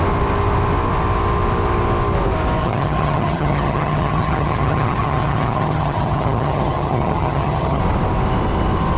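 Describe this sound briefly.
V6 outboard motor driving a center-console boat at speed.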